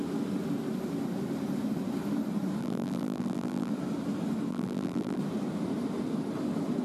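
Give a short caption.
Freight train of hopper wagons hauled by diesel locomotives rolling past, with a loud, steady rumble and clatter of wheels and wagons.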